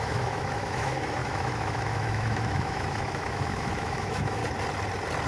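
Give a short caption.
Wheel loader's engine running steadily while its raised bucket is worked, with a few brief knocks over it.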